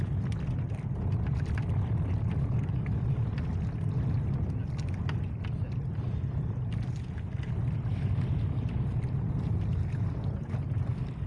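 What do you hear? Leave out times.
Steady wind rumble on the microphone over sea water washing around a small outrigger boat, with scattered light knocks and taps.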